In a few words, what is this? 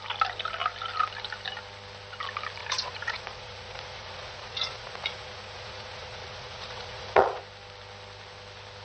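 liquid pouring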